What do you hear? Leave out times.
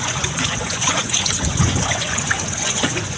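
Water lapping and trickling against shore rocks, with a low uneven rumble and small scattered clicks from handling the fishing line.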